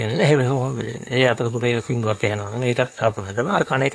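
A man speaking Sinhala, with a faint steady high cricket trill behind his voice.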